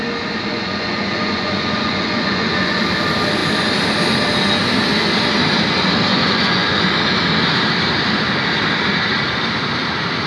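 Train hauled by an electric locomotive passing: several steady whining tones from the locomotive as it comes close, then the rolling noise of the wagons, loudest midway and easing off near the end.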